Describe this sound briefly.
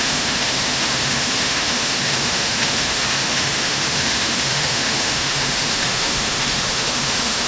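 Small waterfall falling over a sandstone ledge and splashing steadily onto the rock below, a dense, even hiss of water.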